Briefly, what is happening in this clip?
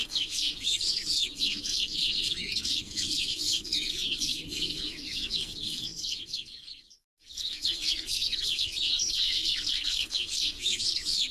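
Dense chorus of many small songbirds chirping and twittering.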